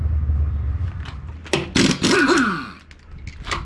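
Pneumatic impact wrench on wheel nuts, rattling in short bursts with a whine that falls as it spins down. A steady low hum runs underneath at the start.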